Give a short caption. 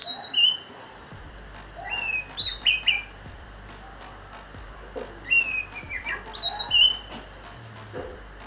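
Orange-headed thrush (anis merah) singing loudly.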